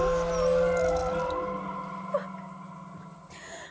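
Tense horror-film score: a sudden loud sting that holds steady, eerie tones with a wavering, howl-like edge, fading away over a few seconds.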